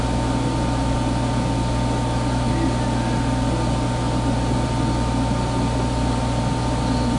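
Steady low electrical hum and hiss with a thin steady high whine, unchanging throughout, with no distinct sound event.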